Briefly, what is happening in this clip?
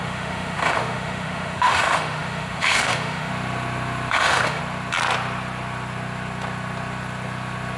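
Small gasoline engine running steadily, driving a guadua bamboo half-canoe cutting and polishing machine. About a dozen short harsh bursts as the bamboo culm is pushed into the cutter.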